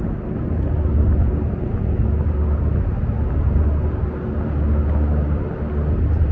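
Steady low rumble of outdoor background noise, such as passing traffic or wind. A short click comes near the end, followed by a brief rising squeak.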